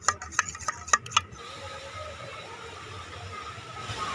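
A spoon clinks rapidly against a steel bowl, about five strikes a second, as yoghurt and nut paste are beaten together. The clinking stops about one and a half seconds in, leaving a faint steady hiss.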